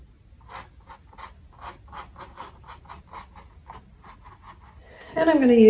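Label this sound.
paintbrush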